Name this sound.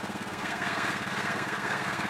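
lawn tractor engine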